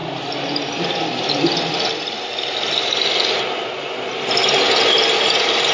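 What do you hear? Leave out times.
Electric drive motors and gearboxes of radio-controlled model trucks whirring and grinding as they drive over the dirt course.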